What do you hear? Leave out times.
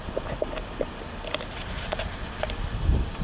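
Rummaging at a metal dumpster full of plastic wrap and cardboard.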